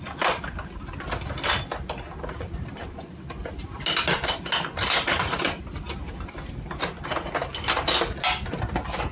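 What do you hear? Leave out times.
Irregular clicking and clattering of small clear plastic containers, lids and metal tins being handled, knocked together and set down on a wooden floor by a toddler rummaging in a drawer.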